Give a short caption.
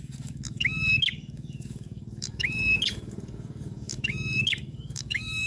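Caged prenjak songbird calling over and over.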